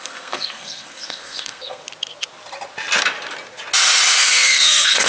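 Cordless drill-driver driving a screw into a wooden board. It starts suddenly about three and a half seconds in, its motor whine rising in pitch for over a second, then breaks into rapid even clicking near the end. Before it, only faint clicks and rustles.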